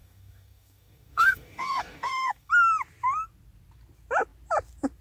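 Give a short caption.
Young puppies whimpering: short, high cries that rise and fall in pitch, coming in three bunches.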